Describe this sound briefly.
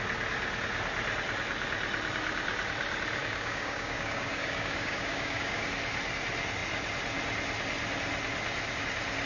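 Band sawmill running steadily, its drive and blade turning over evenly while a large teak log is set on the carriage.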